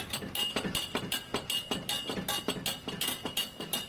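Rapid knocking and rattling on a wooden gate with metal fittings, about four sharp knocks a second, each with a brief metallic ring; it stops near the end.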